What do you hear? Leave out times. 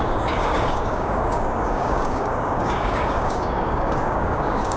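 Footsteps on a paved path at an even walking pace, with small birds chirping and singing throughout over a steady low rushing background.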